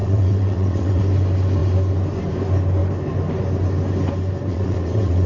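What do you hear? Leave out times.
Vintage electric tram in motion, heard from its open upper deck: a loud, steady low hum of motors and wheels running on the rails.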